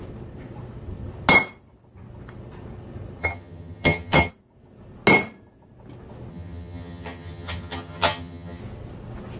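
Steel hammer striking a flat punch to drive a tapered pin into an aluminium 6-71 blower rotor: sharp metallic clinks with a brief ring. About five hard blows in the first half are followed near the end by four lighter taps.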